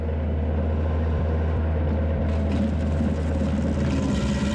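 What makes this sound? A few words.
stump grinder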